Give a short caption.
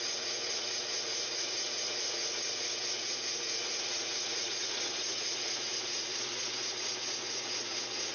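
A Taig lathe running while a spring parting-off tool cuts into a mild steel bar about an inch and five-eighths across, with a steady fast rattling chatter.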